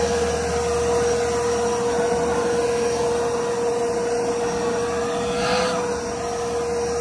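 WORX WG520 Turbine 600 corded electric leaf blower running steadily. Its 12-amp motor and turbine fan give a steady whine over a dense rush of air.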